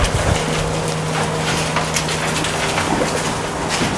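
A young lion's paws thudding and stepping on wooden pallets, with a few heavier thumps about a quarter to half a second in as it climbs up, then scattered light knocks. A steady low hum runs underneath.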